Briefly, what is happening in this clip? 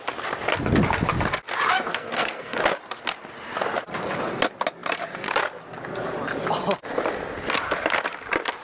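Skateboard rolling on smooth concrete, with many sharp pops of the tail and slaps of the deck and wheels landing as flatground flip tricks are done one after another.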